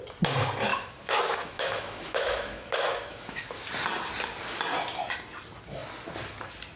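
Metal spoons clinking and scraping against plates during a meal, with a dozen or so sharp knocks spread irregularly through it.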